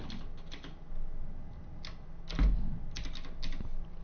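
A few separate keystrokes on a computer keyboard, typing a word into a text field, faint and spread out over the few seconds.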